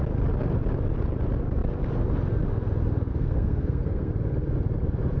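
Royal Enfield Meteor 350's single-cylinder engine running steadily as the motorcycle cruises along at road speed.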